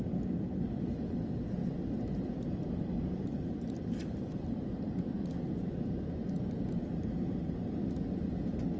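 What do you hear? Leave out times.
Steady low rushing noise, with a few faint plastic clicks as the Logitech G502 Hero mouse is put back together.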